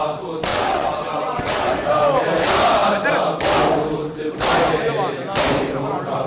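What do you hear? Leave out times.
A crowd of men doing matam.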